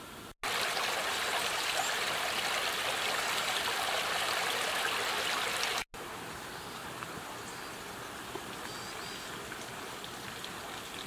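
Steady hiss of a mountain stream flowing, louder for about five seconds after a break half a second in. The sound drops out briefly three times where the shots change.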